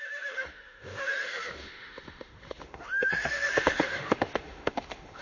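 A horse whinnying several times over galloping hoof clops, which come in a quick run from about one and a half seconds in.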